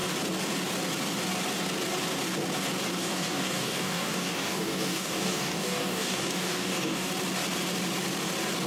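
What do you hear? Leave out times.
Steady, unbroken engine and road noise of a moving vehicle, with a strong low hum and no pauses or distinct events.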